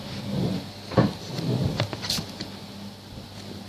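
Handling and movement noise in a small room: soft rustling with a few light knocks, the sharpest about a second in.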